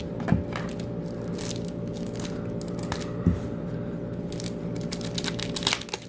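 A trading-card pack wrapper being handled and torn open by hand: scattered light crinkles and clicks, busier near the end, over a faint steady hum.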